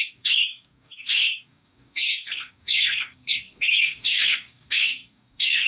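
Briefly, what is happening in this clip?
Budgerigar calling insistently.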